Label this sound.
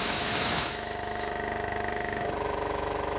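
air compressor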